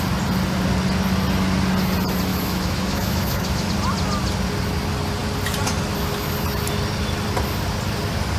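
Freight train rumbling steadily as it pulls away from the crossing, easing off slightly.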